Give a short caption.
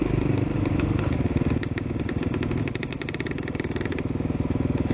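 Dirt bike engines idling, with the Honda's engine closest.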